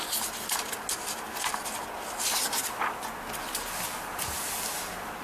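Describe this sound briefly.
Heavy pages and endpaper of a large hardcover photobook being turned and handled, paper rustling and flapping with small ticks.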